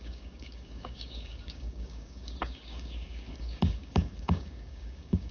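Bricks being tapped down into a sand bed with a hand tool to set them level: three sharp knocks in quick succession about three and a half seconds in, then three softer ones.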